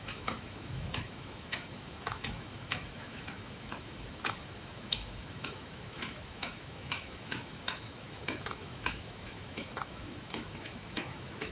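Pages of a paperback colouring book flicking off the thumb one after another as it is leafed through: faint, quick ticks at an uneven pace of about two a second.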